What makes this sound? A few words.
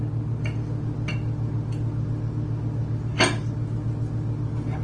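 bowl lid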